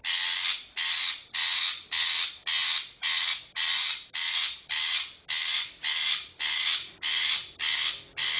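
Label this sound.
shrike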